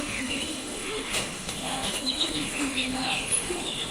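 Young chicks peeping as they forage, many short falling peeps overlapping, faint, with soft lower calls underneath.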